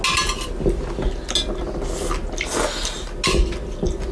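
Chopsticks clicking and scraping against a thin aluminium pot lid used as a plate, several light clinks spread over a few seconds.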